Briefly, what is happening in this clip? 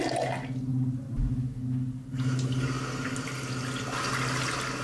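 Bathroom sink tap running a thin stream into the basin, over a steady low hum in the room.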